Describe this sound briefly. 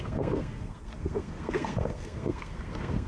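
Kayak paddle strokes: the blades dip and splash into calm water at an irregular pace, with drips and swirls between strokes. Wind buffets the microphone throughout.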